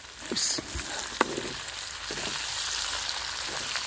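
Chicken karahi frying in a metal karahi. A steady sizzle starts about half a second in as sliced green chillies are tipped into the hot oil, with a few metal clicks of the slotted spoon against the pan.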